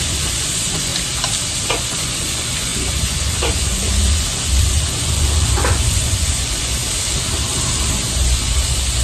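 Beef rolls wrapped around enoki mushrooms sizzling steadily on a hot tabletop electric grill, with a few light clicks.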